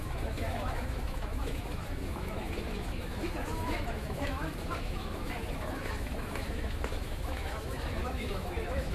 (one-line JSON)
{"title": "South Nanjin Road Station, Shanghai - into the Station", "date": "2013-12-02 12:58:00", "description": "walking in the Station, Binaural recordings, Zoom H6+ Soundman OKM II", "latitude": "31.24", "longitude": "121.48", "altitude": "9", "timezone": "Asia/Shanghai"}